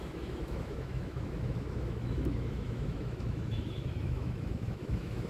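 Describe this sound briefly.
A Honda Click 125i scooter being ridden in city traffic: its small engine runs steadily under continuous road and wind rush.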